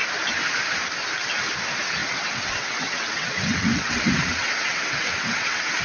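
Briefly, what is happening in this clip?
Steady heavy rain falling and pouring off the roof edges in a continuous hiss. A few low thuds come through it now and then.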